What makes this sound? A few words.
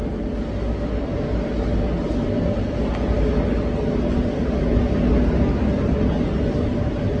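background noise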